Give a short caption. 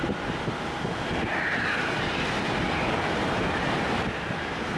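Saab 340B's two turboprop engines running at low power as it taxis onto the runway, a faint steady whine under heavy wind buffeting on the microphone.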